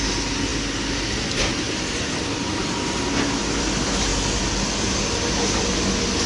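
Steady background noise of an airport lounge, with a faint steady tone and a few light clicks about a second and a half apart early on.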